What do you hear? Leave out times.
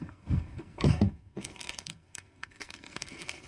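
Cordless drill driving screws through metal brackets into a wooden bunk.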